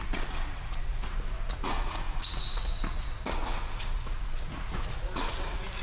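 Tennis rally on an indoor hard court: the ball is served and struck back and forth, four sharp pops of racquet hits and bounces spaced about one and a half to two seconds apart, echoing in the hall. A short high squeak comes about two and a half seconds in, over a steady low hum.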